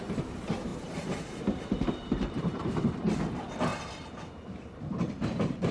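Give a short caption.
Hiroshima Electric Railway streetcar passing, its wheels clattering over the track in quick clusters of knocks over a low rumble.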